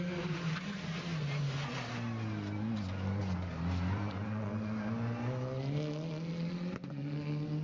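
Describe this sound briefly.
Renault Clio race cars' four-cylinder engines revving hard and dropping repeatedly as they are driven through a slalom, the pitch rising and falling with each gear and turn.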